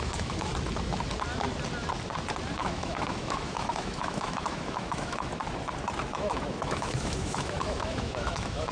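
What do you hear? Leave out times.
Hooves of Arabian racehorses clip-clopping on a paved walkway as the horses are walked, a steady, overlapping run of hoofbeats.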